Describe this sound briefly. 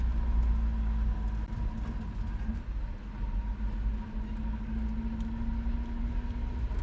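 Car driving on a gravel dirt road, heard from inside the cabin: a steady engine hum over a heavy low road rumble, with scattered clicks and rattles.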